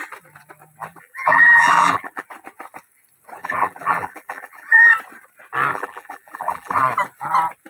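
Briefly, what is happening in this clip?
Domestic geese honking in short, irregular bursts of calls while feeding together from a bowl of grain, with brief lulls between.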